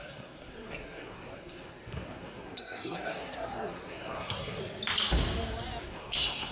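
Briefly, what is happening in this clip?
A basketball bouncing on a hardwood gym floor.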